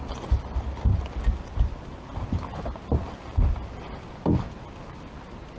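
Irregular hollow knocks and thumps on a bass boat's deck as a landing net holding a freshly caught bass is set down and the fish flops in it; about nine knocks, the loudest a little over a second in.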